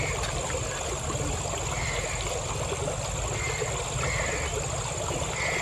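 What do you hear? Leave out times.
Outdoor nature ambience: a steady high insect drone over the faint rush of running water, with a few sharp clicks.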